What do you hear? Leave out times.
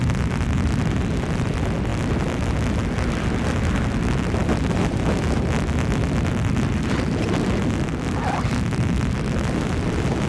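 A car driving steadily along a paved highway: constant low rumble of tyres and engine mixed with wind noise on the microphone.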